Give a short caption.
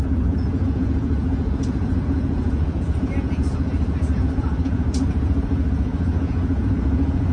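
Diesel passenger train running at speed, heard from inside the carriage: a steady rumble of the engine and wheels on the rails, with a constant hum.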